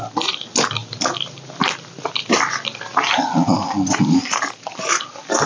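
Footsteps crunching on gravel and patchy snow, irregular and crisp, with a brief voice-like pitched sound about three and a half seconds in.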